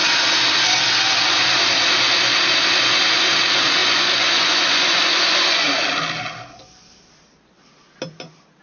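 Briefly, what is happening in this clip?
Harbor Freight Bauer portable bandsaw running on a bench table.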